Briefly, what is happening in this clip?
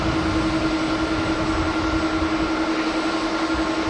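Boeing 787's jet engines running at taxi power, a steady whine over continuous engine noise, with gusty wind rumbling on the microphone.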